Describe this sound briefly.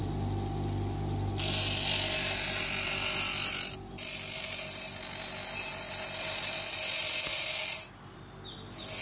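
Bench grinder motor running steadily while a steel knife blank cut from a circular saw blade is ground on its wheel.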